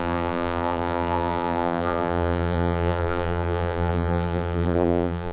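Steady wind buffeting and rolling noise from a bicycle ridden along an asphalt bike path, with a short louder rasp about four and a half seconds in as the bike slows.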